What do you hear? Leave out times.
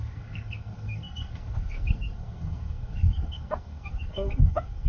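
Chickens, with a chick peeping in short high chirps, many times over.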